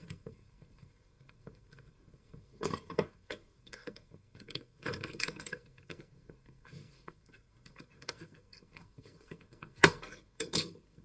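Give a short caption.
Tools and small hard parts being handled during a studio-monitor teardown: irregular clicks, taps and clinks in scattered clusters, with short quiet gaps between them.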